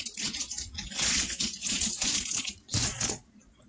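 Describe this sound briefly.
Crinkling and rustling of a chocolate bar's paper wrapper being unwrapped by hand, in irregular crackly bursts.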